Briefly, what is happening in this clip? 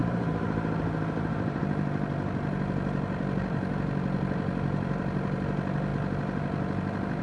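Suzuki GSX-R600's inline-four engine running on the road at low speed.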